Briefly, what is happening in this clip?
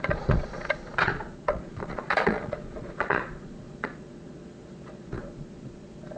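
Irregular clicks and knocks of hard plastic as a cordless chainsaw's red plastic charger is picked up and turned over in the hands.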